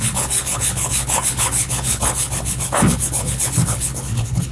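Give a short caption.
A drawing tool rubbed rapidly back and forth on paper, shading charcoal on a portrait.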